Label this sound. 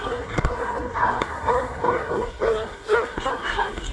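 dog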